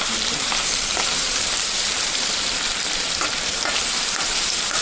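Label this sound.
frying vegetables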